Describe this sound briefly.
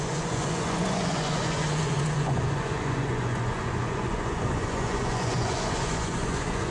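Steady rush of wind and road noise inside a moving car at highway speed, over the low drone of its engine and tyres.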